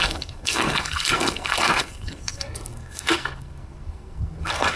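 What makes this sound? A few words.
wading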